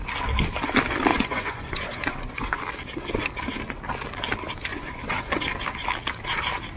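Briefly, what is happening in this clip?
Mountain bike riding over a rough, stony trail: tyres crunching on gravel and the bike rattling, with a steady stream of irregular clicks and clatters.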